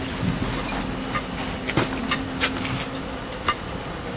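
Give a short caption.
Steel pry bar clinking and scraping against a granite curbstone and grit as the stone is levered into position.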